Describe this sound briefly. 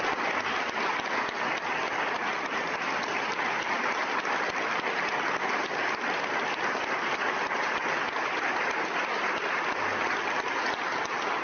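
A congregation applauding, loud and steady.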